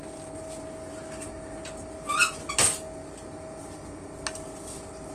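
Steady machinery hum with a held tone underneath. A brief squeak is followed about three seconds in by a sharp knock from kitchen cabinetry, and a lighter click comes about a second and a half later, as a spoon is fetched.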